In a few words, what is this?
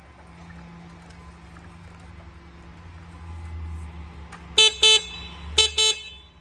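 wheelchair horn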